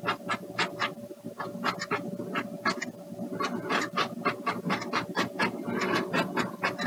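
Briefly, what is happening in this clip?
Bristle brush dabbing and scrubbing oil paint onto a canvas.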